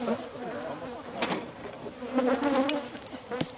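Agitated honey bees from a cranky hive buzzing close around the microphone, several wing-beat tones wavering up and down in pitch as they fly past; a sharp tap comes near the end.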